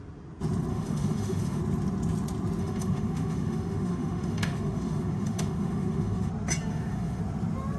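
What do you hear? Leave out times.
Kitchen cooking sounds: a few sharp clinks of utensils against cookware.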